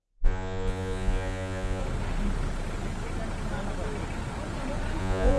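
Steady rush of a fast mountain river's whitewater running over rocks, the Lidder River, with faint voices over it and a clearer voice starting near the end.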